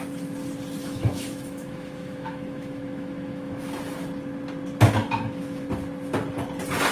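Kitchen knocks and clatter over a steady hum: a single knock a little over a second in, then a short burst of knocks and rattling about five seconds in.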